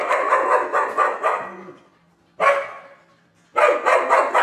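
A dog barking in quick runs of short barks, about six a second: a long run, a brief one about two and a half seconds in, and another from about four seconds in.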